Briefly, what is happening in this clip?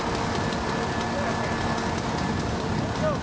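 Idling vehicle engines running steadily, with indistinct voices mixed in.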